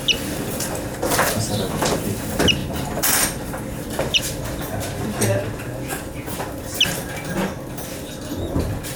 Ottignies-Louvain-la-Neuve, Belgique - Birdsbay, hospital for animals
Birdsbay is a center where is given revalidation to wildlife. It's an hospital for animals. Here, we can hear a lonely greenfinch, mixed in the common sounds of the daily life of the center. Strangely, he's doing the timepiece. But why ?
Ottignies-Louvain-la-Neuve, Belgium, 22 August